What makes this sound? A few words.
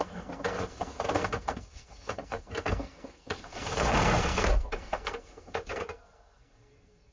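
sliding door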